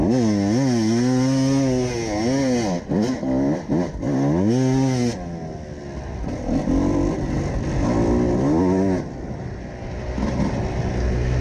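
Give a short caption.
Two-stroke enduro motorcycle engine being ridden hard off-road.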